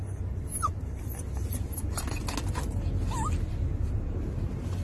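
Shiba Inu whimpering in two short, high squeaks, about a second in and again past three seconds, over the steady low rumble of a moving car's cabin.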